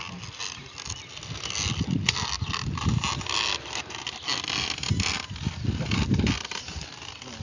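Scraping and shuffling of a pair of bullocks pulling a wooden plough through dry, clodded soil, with irregular soft thuds and short scratchy clicks.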